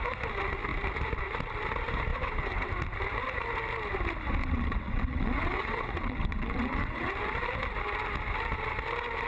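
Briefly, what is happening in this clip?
Carcross buggy's engine racing on a dirt track, heard from onboard: the revs repeatedly drop and climb again as the car lifts off and accelerates through the corners and straights.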